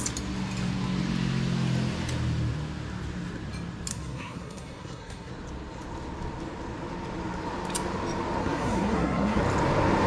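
Road traffic: a motor vehicle's engine running, with a rumble that swells and gets louder near the end as a vehicle passes close. A few light clicks of a metal spoon against a ceramic bowl.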